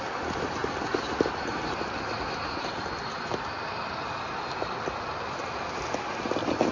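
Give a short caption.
Axial SCX6 1/6-scale RC rock crawler climbing rock: its electric motor and drivetrain running steadily.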